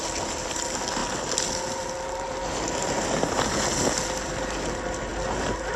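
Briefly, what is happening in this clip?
Traxxas TRX-4 1/10-scale RC crawler's electric motor and gears whining steadily as it drives, over a steady rough hiss.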